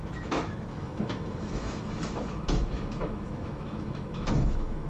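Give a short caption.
A few soft knocks and clicks over a low, steady room hum.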